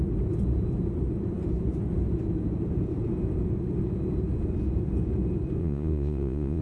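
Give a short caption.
Cabin noise of a Boeing 787-10 on final approach, heard from a window seat beside the wing: the GE GEnx engine and the airflow make a steady low rumble.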